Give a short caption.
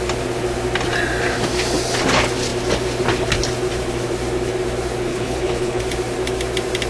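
Small clicks and knocks from a record player's tone arm, headshell and cartridge being handled and twisted by hand.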